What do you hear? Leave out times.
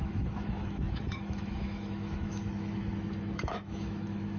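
Restaurant kitchen sounds: a steady low hum of kitchen equipment under scattered sharp knocks and clinks of a spoon, plastic bowl and plate being handled.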